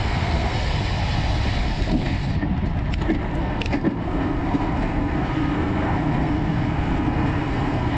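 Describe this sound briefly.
Steady wind rush over the microphone of a camera riding on a road bicycle at race speed.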